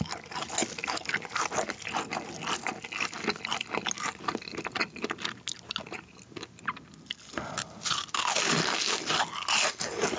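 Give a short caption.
Close-miked crunching of deep-fried cheese balls being bitten and chewed, the crisp crust crackling with each chew.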